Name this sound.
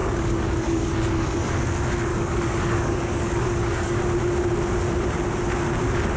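vehicle engine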